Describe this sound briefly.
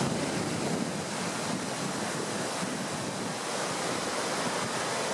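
Rough ocean surf breaking on a rocky shore and foaming over rocks and kelp: a continuous rush of churning water that swells louder as each wave breaks.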